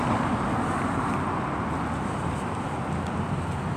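Steady hum of road traffic with no distinct vehicle standing out.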